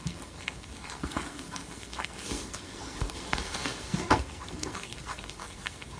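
A litter of ten-week-old Bengal kittens eating from a shared plate: faint wet smacking and clicking of chewing and lapping, with one louder knock near the end.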